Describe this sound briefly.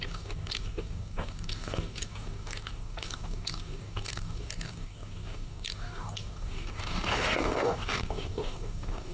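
Close-miked eating sounds: chewing a mouthful of soft rice-and-lentil khichuri, with many sharp wet clicks and lip smacks.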